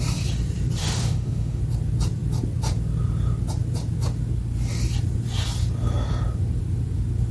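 Soft swishes of a fine paintbrush laden with thinned wash stroking across a plastic model ship hull, with a few light ticks in the middle, over a faint steady low hum.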